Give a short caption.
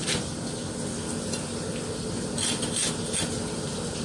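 Large kitchen knife cutting the rind off a whole pineapple on a wooden board: short rasping strokes in irregular runs, with a couple of brief pauses.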